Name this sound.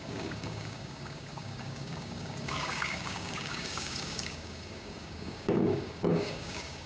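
stirring pot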